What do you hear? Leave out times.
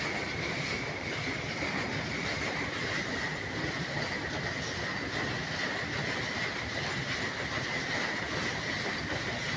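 Freight train wagons rolling past on the rails, with a steady high-pitched wheel squeal over the running noise.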